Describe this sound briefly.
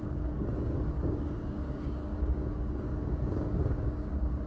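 Electric passenger train running along the line, heard from inside the carriage: a steady rumble of wheels on rail with a constant low hum.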